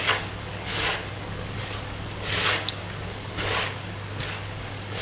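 Fingertips rubbing flour and margarine into breadcrumbs in a mixing bowl: about five dry, irregular rustling scrapes, over a low steady hum.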